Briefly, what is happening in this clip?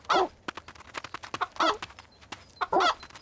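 Hen clucking.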